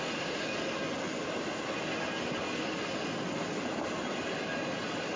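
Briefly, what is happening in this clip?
SS8 electric locomotive hauling a passenger train past, growing steadily louder as it approaches.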